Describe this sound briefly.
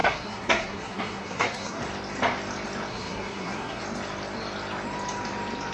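Water trickling over a steady hum.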